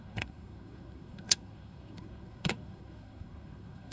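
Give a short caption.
Utility knife blade cutting into a bar of soap.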